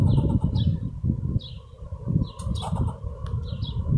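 Fox squirrel scolding with short, high chirping calls, several in a row at uneven spacing, in alarm at a person close by.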